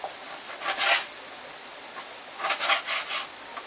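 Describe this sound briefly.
Kitchen knife cutting raw chicken on a plastic cutting board: the blade scrapes through the meat and taps the board in short clusters of strokes, with quiet pauses between them.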